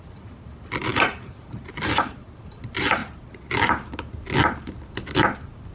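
Kitchen knife slicing a sweet white onion on a wooden cutting board: seven unhurried strokes, about one every three-quarters of a second, each a short crisp cut through the onion ending in a knock of the blade on the board.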